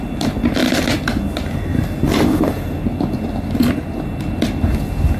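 Hands packing whole hot peppers, gherkins and garlic cloves tightly into a large plastic jar. Scattered crackles, knocks and rustles come from vegetables squeezing against each other and the jar's plastic walls.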